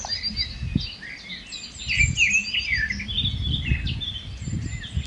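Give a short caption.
Several small birds chirping and singing in repeated short phrases.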